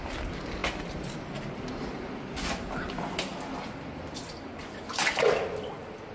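Scattered sharp taps and knocks in a rock cave passage, a few single ones and then a louder cluster of knocks about five seconds in.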